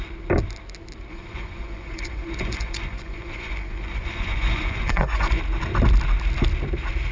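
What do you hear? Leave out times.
Wind rumbling on the microphone and water sloshing around a kayak on choppy sea.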